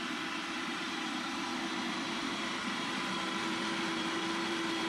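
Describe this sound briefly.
Electric stand mixer running steadily, its beater whipping a batter of melted butter, sugar and eggs in a steel bowl. A steady motor whine with a mechanical hum.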